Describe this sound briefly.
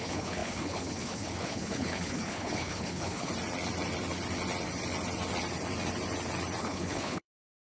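Steady engine and propeller drone of the aircraft filming the footage, heard from inside it.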